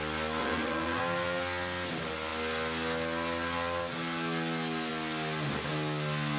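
Ducati Hypermotard 821's V-twin engine running at high revs through a Zard full exhaust, rear wheel spinning on a dyno roller. The pitch holds steady, with short dips and recoveries every second or two.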